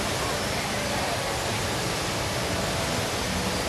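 The Rain Vortex, Jewel Changi Airport's indoor waterfall, falling from the opening in the glass dome: a steady, unbroken rush of water.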